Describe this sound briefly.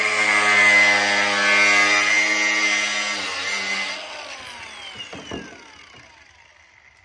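Cordless angle grinder cutting through a snowmobile's plastic snow flap, its motor whining in three long runs with quieter gaps between.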